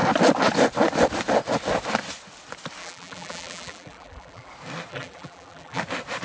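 Hand saw cutting through a birch log in quick back-and-forth strokes, about four a second, with a short pause before a second, quieter run of strokes.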